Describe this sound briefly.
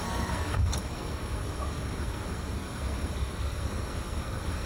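Car engine idling, a steady low rumble heard inside the cabin.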